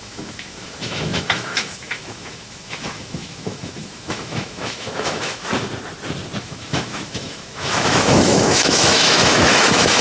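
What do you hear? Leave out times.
Hands fitting the bolts into a brake caliper, giving light clicks and metal taps.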